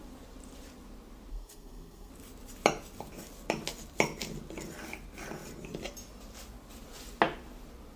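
Metal kitchen knife clinking and scraping against a ceramic plate while slicing a layered pancake cake, with a handful of sharp clinks, the loudest about two and a half seconds in and near the end.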